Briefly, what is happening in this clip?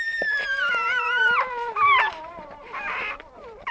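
Newborn goldendoodle–golden retriever cross puppy crying.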